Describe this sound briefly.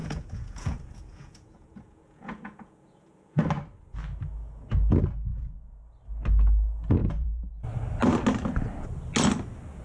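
Cordless drill boring into a hard plastic cooler box.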